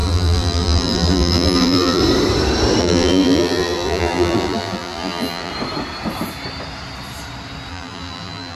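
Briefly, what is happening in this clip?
G:Link light-rail tram pulling away from the platform and passing close.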